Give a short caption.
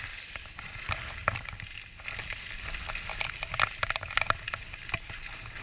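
Skis sliding and scraping over packed snow.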